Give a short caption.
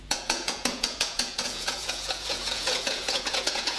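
Wire whisk beating egg and sugar in a stainless steel mixing bowl.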